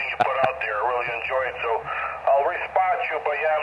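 A distant ham operator's voice received on single-sideband through a Yaesu FT-818 portable transceiver's speaker: talk that sounds thin and cut off in the highs, with steady band hiss underneath.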